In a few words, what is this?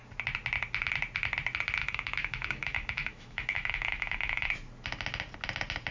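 mechanical keyboard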